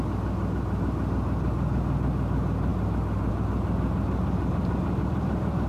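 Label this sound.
boat engine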